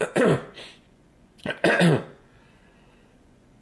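A man clearing his throat twice, two short gruff sounds with a falling pitch, the second about two seconds in.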